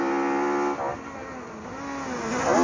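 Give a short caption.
Historic rally cars, a Ford Escort Mk2 among them, racing past on a tarmac stage. Their engines run at high revs, and the pitch dips and climbs as they change gear and brake for a hairpin.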